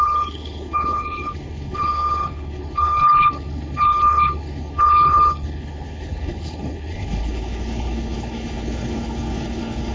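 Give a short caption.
Peterbilt rear-loader garbage truck backing up.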